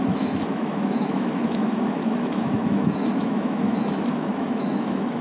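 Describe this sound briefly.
Daikin FTNE35MV14 split air conditioner's indoor unit giving about a dozen short high beeps at irregular intervals, each acknowledging a command from its remote control, over the steady rush of its fan. Several sharp clicks come in the later part.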